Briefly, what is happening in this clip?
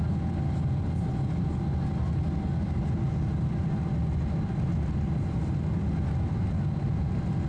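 Steady, loud rumble of a Boeing 777's jet engines and its wheels on the runway, heard from inside the cabin during the takeoff roll, with a faint steady whine over it.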